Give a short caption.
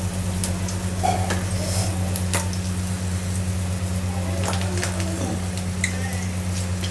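Balls of grated raw potato deep-frying in medium-hot oil in a kadai: a steady sizzle and bubbling with scattered small crackles, over a steady low hum.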